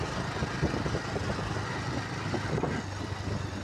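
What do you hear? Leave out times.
Bajaj Pulsar 150's single-cylinder four-stroke engine running steadily as the motorcycle cruises at about 40 km/h, with wind rushing over the microphone.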